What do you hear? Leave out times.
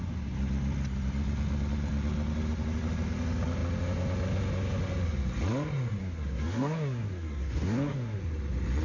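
1975 Kawasaki Z1 900's air-cooled inline four-cylinder engine running cold on choke.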